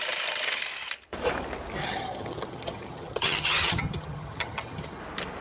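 Cordless impact wrench hammering for about a second and a half as it undoes the nuts on a tractor's rear wheel, stopping abruptly. A second, shorter burst comes about three seconds in, followed by a low thud.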